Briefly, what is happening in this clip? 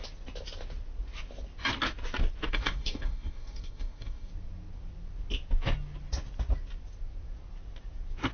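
Scattered clicks, taps and knocks of small plastic and metal RC parts and hand tools being handled and set down on a workbench during a servo install on an RC crawler chassis.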